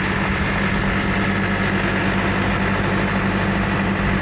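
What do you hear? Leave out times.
RK55 compact tractor's diesel engine running steadily at low revs as the tractor moves up to the pallet stack.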